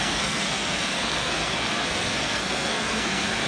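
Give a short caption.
CNC horizontal machining center running, a steady even whirring hiss with a faint low hum underneath.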